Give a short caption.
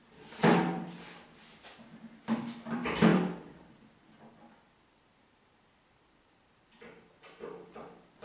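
Cordless drill-driver running in a series of separate bursts as it drives screws into equipment rack rails.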